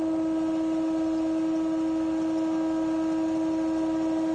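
Powermatic 20-inch thickness planer running unloaded, a loud, steady whine. Near the end the rough oak board reaches the cutterhead and a sudden, louder, ragged cutting noise starts on top of it.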